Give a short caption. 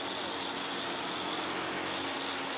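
Coach buses' diesel engines running under load on a climb, with steady road and tyre noise and a low engine drone.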